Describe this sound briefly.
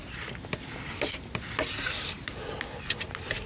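Plastic hard-card squeegee rubbing and scraping over window tint film on the rear glass, with many irregular sharp ticks and clicks over a low rumble.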